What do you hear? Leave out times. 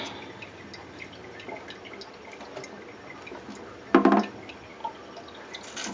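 A few faint clicks.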